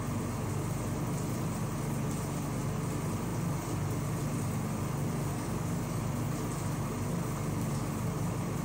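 Steady, loud vehicle engine and road roar, even throughout, that cuts off abruptly just before the end.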